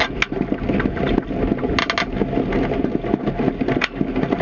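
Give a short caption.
Iceboat under sail: a loud, continuous rumbling rush from the runners skating over the ice and the boat's frame, thick with rattling clicks, mixed with wind buffeting the boat-mounted microphone.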